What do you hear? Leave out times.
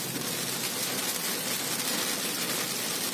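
Heavy rain hitting a car's windshield and roof, heard from inside the car as it drives, a steady hiss over engine and road noise.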